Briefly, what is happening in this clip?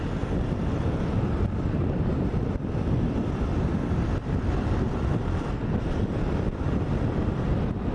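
Steady wind rush on the microphone over a Honda CB250F Twister's single-cylinder engine, running at an even cruising speed of about 80 km/h.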